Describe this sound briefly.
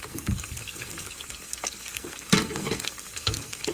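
Rice sizzling as it fries in oil in a pot, with a wooden spatula scraping and knocking against the pan several times as it is stirred.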